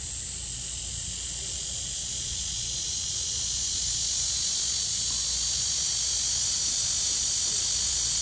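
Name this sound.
cicada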